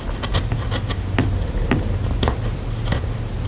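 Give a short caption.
Hobby knife cutting and trimming a paper tube against a plywood sled: a dozen or so faint, sharp clicks and snips at irregular intervals.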